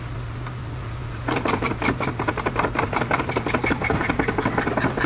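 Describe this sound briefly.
Hydraulic shop press running with a steady low hum.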